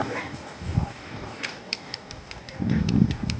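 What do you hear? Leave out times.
Two dogs, a harlequin Great Dane and a smaller black dog, playing and running on grass.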